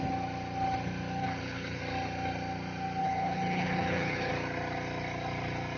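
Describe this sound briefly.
A small motorboat's engine running at a steady speed over a constant hiss. The sound fades and drops out briefly.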